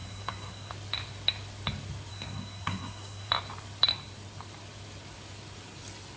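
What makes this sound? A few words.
kitchenware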